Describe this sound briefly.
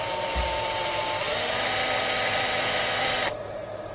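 Cordless drill spinning a small tube (core) drill as it starts cutting into a wooden block around a broken screw.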